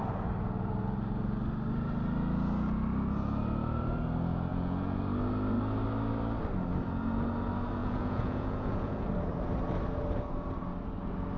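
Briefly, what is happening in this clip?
2007 Suzuki V-Strom 650's V-twin engine running under way, its pitch falling and rising again several times as the rider rolls off, changes gear and accelerates, heard through a microphone inside the rider's helmet.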